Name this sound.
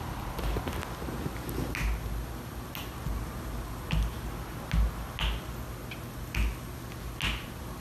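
dog chewing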